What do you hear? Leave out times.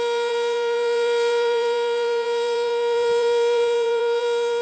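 Sentry 10V outdoor warning siren sounding a tornado-siren test.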